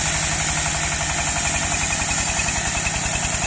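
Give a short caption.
Engine-driven portable bandsaw sawmill running steadily: the engine's even, rapid running underneath a steady high hiss from the band saw.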